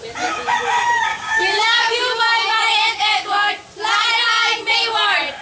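Several young women singing together loudly in high, wavering voices without clear words, in three long phrases, the middle one the longest.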